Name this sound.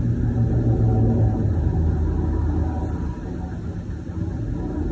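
breathing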